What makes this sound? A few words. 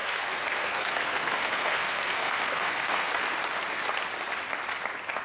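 audience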